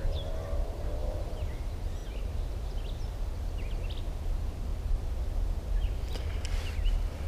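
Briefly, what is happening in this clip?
Outdoor ambience: scattered short bird chirps over a steady low rumble.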